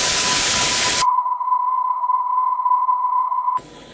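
Television static hiss, then a steady single-pitch test-card tone that starts sharply about a second in and cuts off abruptly near the end.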